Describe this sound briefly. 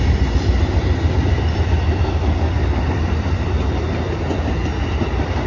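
Amtrak passenger train passing close by.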